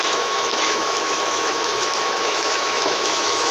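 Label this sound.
simmering pan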